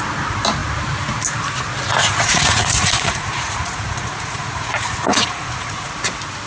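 Motorcycle gloves being handled on a shelf: a few faint knocks and rustles, a cluster of them about two and a half seconds in and the loudest knock about five seconds in.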